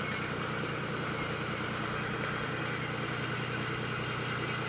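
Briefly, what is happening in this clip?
Fishing boat's engine running steadily: a constant low drone with an even hiss over it.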